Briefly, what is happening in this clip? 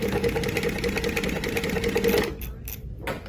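New-Tech GC-0303D walking-foot industrial sewing machine, with a direct-drive motor, running steadily as it stitches a seam through folded twill fabric.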